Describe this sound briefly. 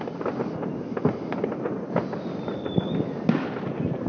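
Many distant fireworks and firecrackers going off in an irregular crackle of bangs.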